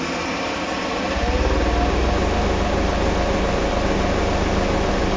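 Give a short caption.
Shantui SR12-5 vibratory soil roller with its Weichai diesel engine running as it compacts sand with the drum vibrating.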